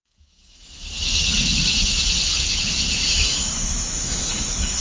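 Outdoor ambience fading in from silence: a steady, high-pitched chorus of insects that thins a little about three and a half seconds in, over a continuous low rumble.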